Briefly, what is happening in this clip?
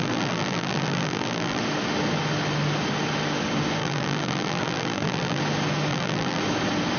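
Twin Scania 12-litre six-cylinder diesel engines of a fast motorboat running steadily, over a dense rushing hiss.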